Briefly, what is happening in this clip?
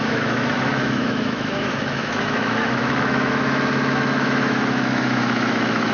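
Engine of a vintage flatbed lorry running as the lorry drives slowly past.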